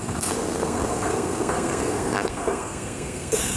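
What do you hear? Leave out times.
TIG welding arc on a thin sheet-metal fender seam.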